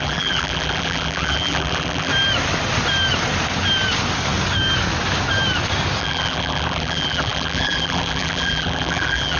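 A short, high squeak with a quick downward hook at the end repeats about every half second, over a steady rushing noise.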